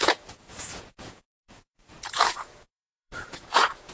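Bible pages being turned while the verse is looked up: three short papery rustles, the first the loudest.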